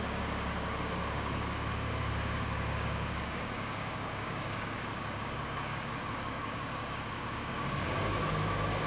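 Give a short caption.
City transit bus engine running with a steady low hum.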